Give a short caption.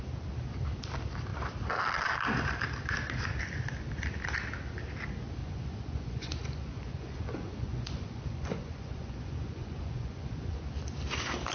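Intermittent handling sounds of plastic slime cups and sticky slime.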